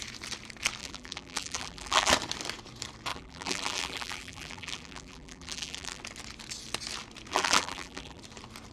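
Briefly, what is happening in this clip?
Foil wrappers of Topps Chrome football card packs crinkling and crackling as packs are handled and torn open, with cards handled between. The sound comes in irregular bursts with sharp snaps.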